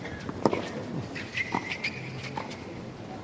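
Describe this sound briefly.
Tennis ball being struck back and forth with rackets during a doubles rally.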